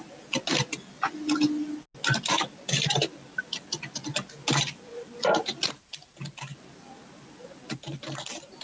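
Irregular, faint clicking of typing on a computer keyboard, with a few louder key strikes, heard through a video-call microphone.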